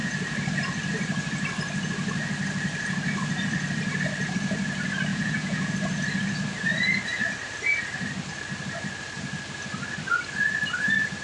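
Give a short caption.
Heavy rain falling steadily on the roof and yard.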